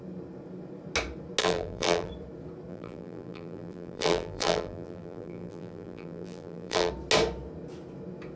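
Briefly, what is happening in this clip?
Blacksmith's hand hammer striking a red-hot bar on an anvil.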